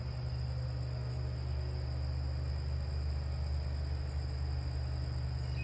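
Steady low rumble of traffic on a country road, with a continuous high-pitched cricket trill over it and a brief higher chirp near the end.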